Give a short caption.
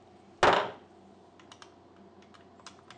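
Small metal clicks and taps of a hand wrench on the carburettor mounting nuts of a chainsaw.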